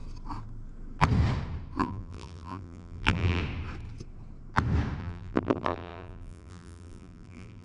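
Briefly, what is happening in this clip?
A hammer striking a wooden block to drive a new mechanical shaft seal into a screw compressor's seal cover. About a dozen separate knocks come at irregular intervals, some in quick pairs, with pauses between them.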